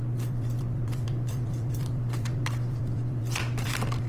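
Tarot cards being shuffled and handled: a run of quick, crisp clicks and flicks of card edges, with two sharper snaps near the end, over a steady low hum.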